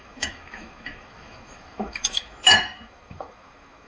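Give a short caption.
Knife and fork clinking against a plate while cutting food: scattered sharp clinks with a brief ring.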